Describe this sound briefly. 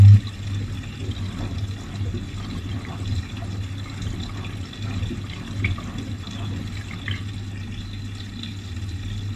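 Miele Softronic W3523 washing machine with water trickling and dripping over a steady low hum.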